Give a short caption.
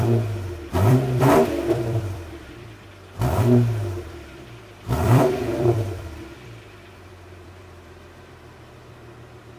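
Holden VT Commodore engine idling.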